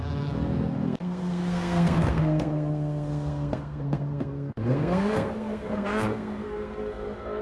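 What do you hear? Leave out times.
Car engines accelerating hard past one after another, each engine note climbing and dropping through gear changes. A few sharp cracks cut through.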